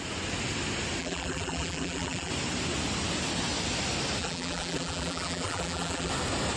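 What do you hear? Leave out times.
Fast spring-fed river water rushing over a low rocky cascade.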